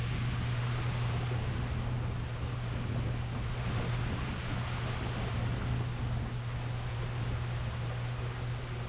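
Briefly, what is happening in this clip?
Boat motor running steadily at cruising speed, a constant low hum, with the rush of water and wind as the boat moves along the river.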